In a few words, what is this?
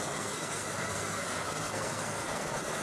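helicopter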